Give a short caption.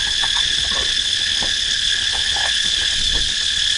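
Steady high-pitched chorus of insects, several pitches droning together, some of them pulsing, with occasional clatter and scraping from handling things nearby.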